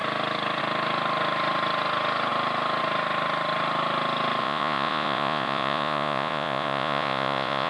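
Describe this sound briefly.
Small gasoline engine running steadily at a constant speed, from the snow-plowing garden tractor or a snow blower working alongside it.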